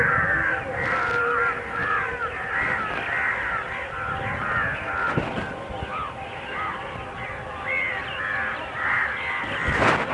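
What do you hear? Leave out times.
A large flock of birds gathering at a roost, many harsh calls overlapping without a break.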